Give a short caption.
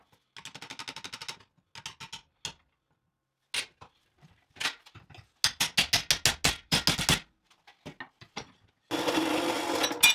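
Metalworking sounds.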